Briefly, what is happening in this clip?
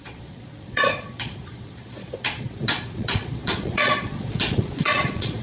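Hammer striking metal, each blow with a short ringing tone.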